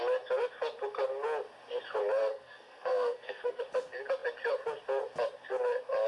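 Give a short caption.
A man speaking over a telephone line, in phrases with short pauses; the voice sounds thin and narrow, with no low end, as phone audio does.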